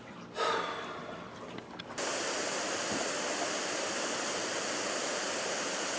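Steady hiss of falling rain, starting abruptly about two seconds in and cutting off suddenly just before the end. A shorter breathy rush comes about half a second in and fades away.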